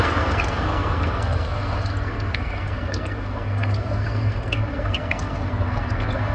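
Water trickling and dripping in a paludarium stream, with scattered small drip ticks over a low steady hum.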